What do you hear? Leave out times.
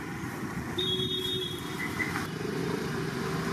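Street traffic: cars and motorcycles running past on a city road, a steady noise of engines and tyres.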